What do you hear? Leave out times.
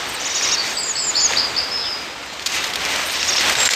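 Hand pruning shears snipping rose canes.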